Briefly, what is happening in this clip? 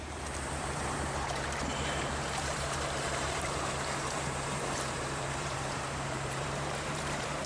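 Sea water washing and lapping on shore rocks.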